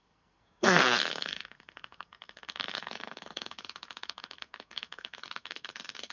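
Human fart: a loud, pitched blast about half a second in that rises in pitch, then runs into a long, rapid, sputtering flutter lasting about five seconds.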